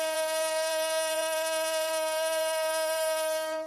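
A passenger train's diesel locomotive horn sounds one long, steady blast on a single note, cutting off near the end. It is the locomotive's signal before it pulls out of the station.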